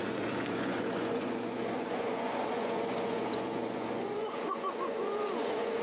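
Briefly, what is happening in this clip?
Steady drone of vehicles at highway speed: engine and tire hum with wind noise, taken from a moving car running alongside a Mercury Grand Marquis on large mud-terrain tires.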